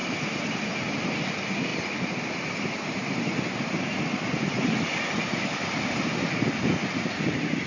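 Ocean surf breaking and washing up a sandy beach: a steady rush of waves, a little louder in the second half.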